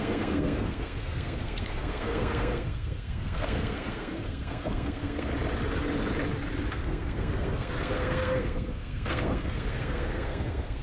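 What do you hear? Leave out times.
Wind rushing over the camera microphone and tyres rolling fast on a dirt trail as a downhill mountain bike descends, with knocks and rattles from the bike over bumps and landings.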